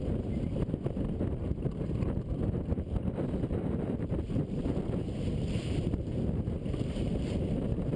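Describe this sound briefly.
Strong wind buffeting the microphone of a boat-mounted camera on a sailboat in a gusty race, a steady loud rumble.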